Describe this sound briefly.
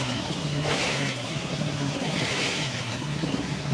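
Small Suzuki quad's engine running under a child rider, its pitch and loudness rising and falling with the throttle.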